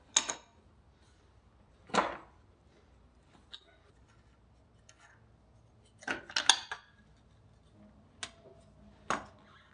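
Scattered metal clicks and clanks of a hand wrench working on a bicycle's handlebar fittings, loosening the mounting bolts. There is a short scrape about one and a half seconds in and a quick cluster of clicks about five and a half to six and a half seconds in.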